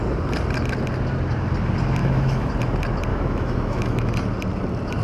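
Riding noise on a fat bike: steady wind and tyre rumble with many scattered rattling clicks.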